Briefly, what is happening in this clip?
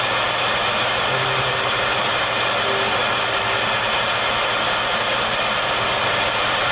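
Sunbeam electric hand mixer running steadily with a motor whine, its beaters whisking kefir and flaxseed oil in a glass measuring cup until creamy.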